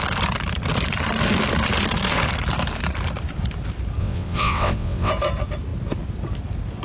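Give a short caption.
Small potatoes being put from a crinkling plastic bag into a steel camp pot of boiling water, with a few short metallic clinks from the pot and its wire bail handle.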